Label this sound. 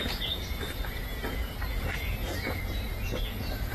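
birds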